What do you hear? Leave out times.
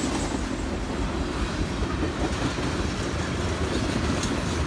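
Freight cars rolling past close by: a steady rumble of steel wheels on rail with clickety-clack, broken by a few brief high-pitched wheel squeals.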